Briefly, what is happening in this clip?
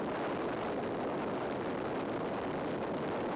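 Steady rush of wind on the microphone of a BMW F650 motorcycle riding at road speed, with the engine running underneath, loud and unchanging throughout.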